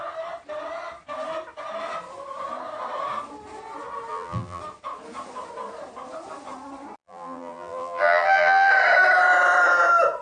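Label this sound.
chickens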